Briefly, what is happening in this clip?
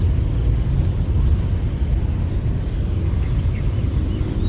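A steady high-pitched insect drone runs without a break over a constant low rumbling noise.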